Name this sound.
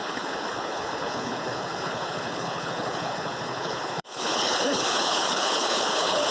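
stream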